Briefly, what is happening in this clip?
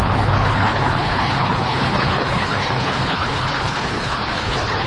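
A vehicle passing on the road across the bridge.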